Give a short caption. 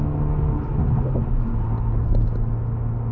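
Hyundai Veloster N's turbocharged 2.0-litre four-cylinder engine running hard, heard from inside the cabin over road and tyre noise.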